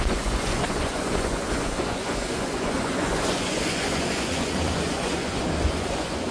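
Small open motorboat under way: a steady rush of water and spray along the hull, with wind buffeting the microphone.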